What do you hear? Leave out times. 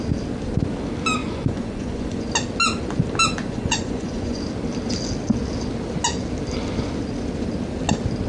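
Puppies tussling over plush toys.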